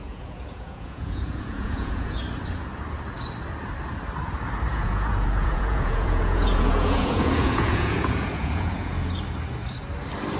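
Street traffic: a passing vehicle's rumble and tyre noise building to its loudest in the middle and then easing, with short high chirps over it.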